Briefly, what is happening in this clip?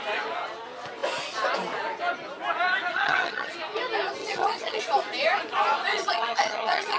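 Chatter of several overlapping, indistinct voices, from players and spectators at a football match.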